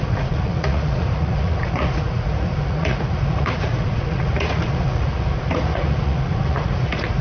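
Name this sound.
mixing utensils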